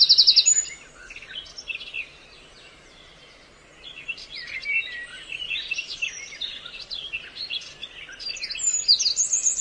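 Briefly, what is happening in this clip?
High-pitched bird-like chirping and rapid trills. They come in three bouts.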